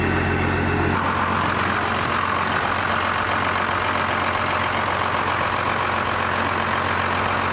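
First-generation Dodge Ram's 5.9 L 12-valve Cummins inline-six diesel idling, so loud, through an axle-dump exhaust. About a second in, the deep steady exhaust drone drops away and the harsher sound of the engine itself takes over at the same level.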